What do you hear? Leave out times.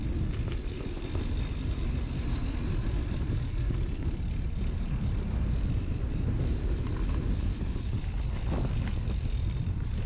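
Steady wind rumble on the camera microphone with the hiss and rattle of a mountain bike's tyres rolling over a dirt single track while riding.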